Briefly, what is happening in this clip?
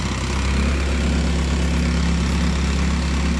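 Boat's exposed inboard engine running under way.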